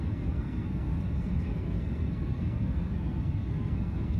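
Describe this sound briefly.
Boeing 757-200 engine and airflow noise heard inside the cabin on approach with the flaps extended.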